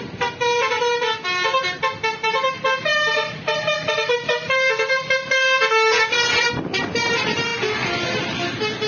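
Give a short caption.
Tour bus's telolet basuri multi-tone horn playing a tune of quickly changing notes, growing louder as the bus approaches and passes.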